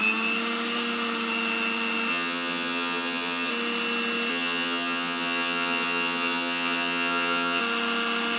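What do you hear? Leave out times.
Electric countertop blender running, churning grated laundry bar soap and water into a foamy liquid.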